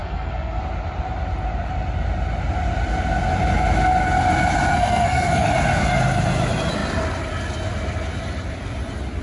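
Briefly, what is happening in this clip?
Freight train led by Canadian Pacific diesel locomotives.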